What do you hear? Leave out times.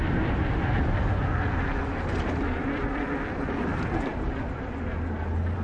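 Wind rushing over the microphone while riding an e-bike: a steady low rumble, with a faint even hum underneath.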